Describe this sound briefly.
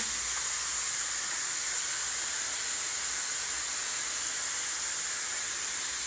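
Water gushing from a pipe outlet and splashing into water pooled across the floor, as the floor is being flooded for a leak test.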